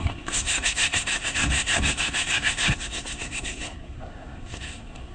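Small brush scrubbing a wet sandal in quick, even back-and-forth strokes, several a second, pausing briefly just after the start and stopping about three and a half seconds in, with one more short stroke near the end.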